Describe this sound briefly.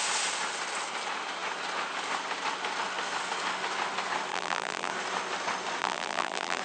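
Old belt-driven threshing machine running under load, its drum rattling and clattering steadily as it threshes straw fed in by hand.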